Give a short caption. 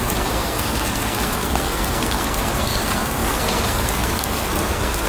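Steady rain falling, with scattered sharp ticks of drops and a low rumble underneath.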